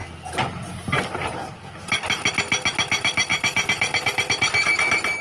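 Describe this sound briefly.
A hydraulic breaker on a CAT excavator hammering rock in several bursts of rapid, even blows with a high metallic ring. Between bursts the excavator's diesel engine runs steadily.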